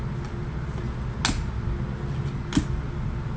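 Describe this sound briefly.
Panini Prizm basketball cards being flipped through by hand, each card moved to the back of the stack with a short sharp click.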